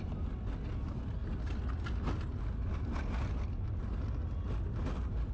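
Car on the move: a loud, steady low rumble of engine and road noise that starts suddenly.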